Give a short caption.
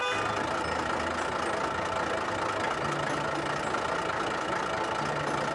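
Truck engine idling steadily.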